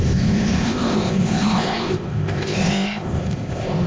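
Several dirt bike engines revving up and down, their pitch repeatedly rising and falling as the bikes accelerate and shift.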